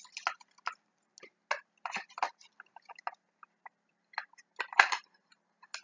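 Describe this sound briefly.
Handling noise from a small plastic meter casing and its wires being worked by hand.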